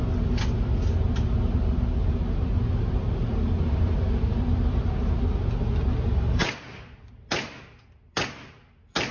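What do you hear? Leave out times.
A loud, steady low rumble fills most of the time and cuts off abruptly.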